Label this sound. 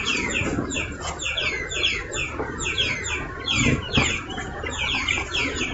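birds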